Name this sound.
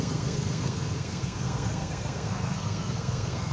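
vehicle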